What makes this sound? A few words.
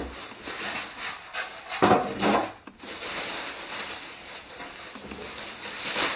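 packaging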